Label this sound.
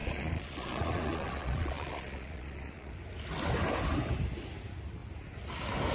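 ocean waves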